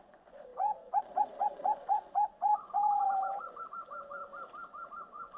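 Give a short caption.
Zebra dove (Bangkok perkutut) cooing.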